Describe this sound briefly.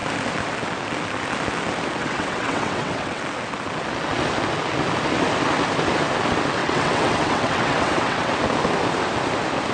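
Chinese firecrackers going off in a dense, continuous crackle, so fast that the bangs merge into one steady rattle.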